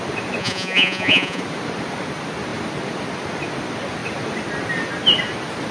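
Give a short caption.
Steady rush of a nearby river with a few short bird chirps.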